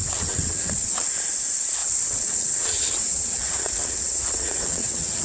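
Insects chirring steadily in a high, continuous buzz, with soft footsteps on grass underneath.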